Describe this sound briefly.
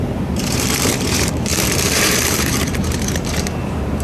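A plastic bag of leafy greens crinkling as it is picked up and handled.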